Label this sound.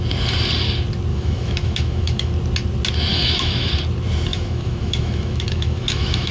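hex driver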